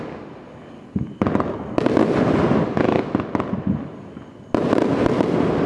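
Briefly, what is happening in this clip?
A 20mm multi-shot firework cake (Celtic Fireworks Mother Load) firing in rapid volleys of shots, its tubes launching and bursting overhead in quick succession.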